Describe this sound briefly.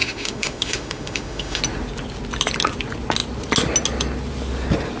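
Screwdriver working the bolt inside a steel Kryptonite padlock body: scattered small metallic clicks, taps and scrapes of the tip and the handled lock.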